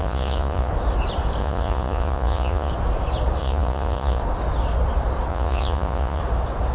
Tempelhofer Feld, Berlin, Deutschland - spring morning
place revisited on a spring morning, birds, noise from the autobahn A100, a bit of wind
(SD702, DPA4060)